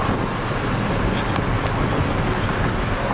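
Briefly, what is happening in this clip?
Steady road and tyre noise of a Pontiac Montana minivan at highway speed, heard inside the cabin.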